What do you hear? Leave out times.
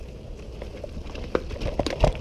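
Mountain bike rolling down a dirt forest trail: tyres crackling over dry leaves and twigs, with a low rumble.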